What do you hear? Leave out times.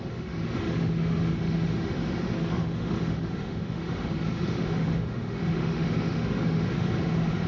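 A John Deere combine harvesting soybeans.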